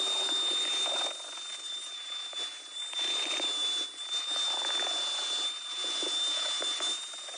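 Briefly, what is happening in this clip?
Vacuum cleaner running with a steady high whine while its crevice nozzle sucks across trunk carpet; the rush of air rises and falls as the nozzle is pressed into the carpet and moved.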